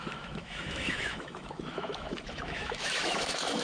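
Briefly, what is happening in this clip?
Water sloshing and splashing around a plastic kayak hull in repeated surges, with rod and reel handling noise, while a hooked fish is fought from the kayak.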